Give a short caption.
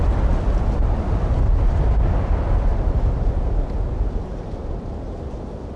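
Wind rushing steadily, slowly swelling and easing.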